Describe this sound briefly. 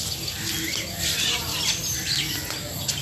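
Rural outdoor ambience: scattered faint bird chirps over a low steady rumble on the microphone, with a few sharp ticks.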